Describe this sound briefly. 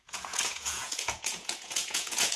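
Clear plastic protective film being peeled off a docking station's plastic body and crinkled in the hand.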